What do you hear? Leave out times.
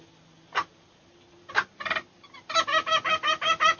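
Junglefowl clucking.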